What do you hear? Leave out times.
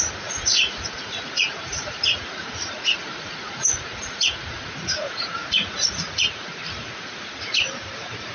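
Small birds chirping.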